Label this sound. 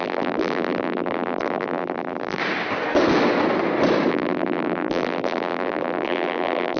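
explosions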